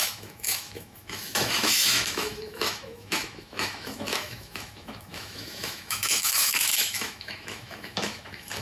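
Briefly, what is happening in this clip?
Hard-shell corn taco shells crunching and cracking as they are bitten into and chewed, in an irregular run of crunches.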